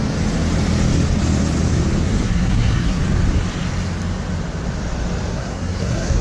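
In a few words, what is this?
traffic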